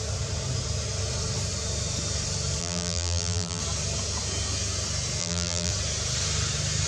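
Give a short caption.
A steady low rumble with a high hiss over it, continuous and even in level.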